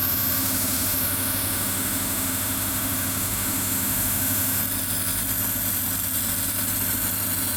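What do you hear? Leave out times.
Oxygen facial machine's air compressor humming steadily while its airbrush-style spray gun hisses out a fine mist of water-based product.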